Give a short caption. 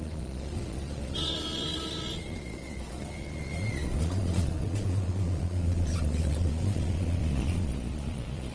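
Inside a moving double-decker bus: a steady low diesel engine hum with road noise and light rattles.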